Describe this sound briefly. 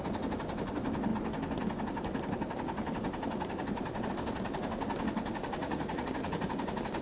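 A 7½-inch gauge ride-on live-steam train running along the track: a steady rumble and clatter of the cars rolling on the rails.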